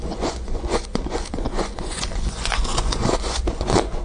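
Mouth biting and chewing powdery, frost-like ice: a string of irregular crisp crunches and crackles, the loudest near the end.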